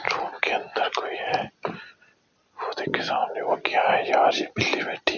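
A man whispering in two stretches of about two seconds each, with a short pause between them.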